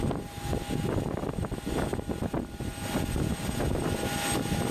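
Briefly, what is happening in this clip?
Steady whine and rush of a parked Boeing 737-800 airliner on the apron, with a constant tone held throughout.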